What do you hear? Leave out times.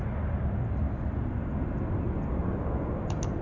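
Jet airliner engine noise.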